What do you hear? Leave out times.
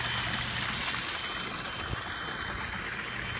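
Small garden waterfall spilling over stacked rocks into a pond.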